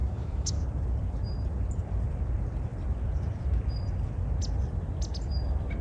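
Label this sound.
crow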